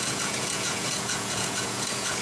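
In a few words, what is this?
needle file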